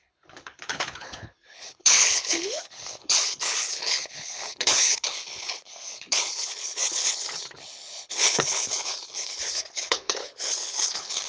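Close, irregular rustling and scraping against the recording phone's microphone, as the device is handled with its lens covered. It starts faintly and grows louder about two seconds in.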